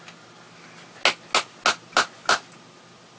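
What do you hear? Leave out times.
A can of Grizzly Mint dipping tobacco being packed.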